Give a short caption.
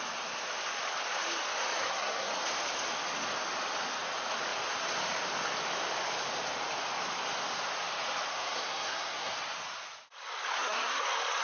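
Steady rushing noise of Airbus A320-family airliners' jet engines mixed with wind noise.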